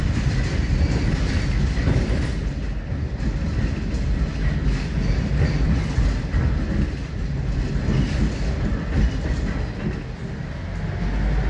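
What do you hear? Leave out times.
Moderus Alfa low-floor tram running along the track: a steady low rumble of wheels on rails, with a few short clicks.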